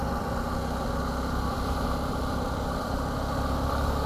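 Suzuki V-Strom 250 motorcycle engine running steadily, its pitch holding even.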